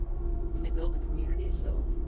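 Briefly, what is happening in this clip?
Inside a moving Amtrak Empire Builder passenger car: the train's steady running rumble with a constant hum and frequent small clicks and knocks from the car, and indistinct voices in the background.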